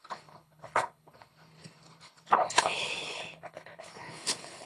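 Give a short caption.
Pages of an artbook being turned and handled: a couple of light taps.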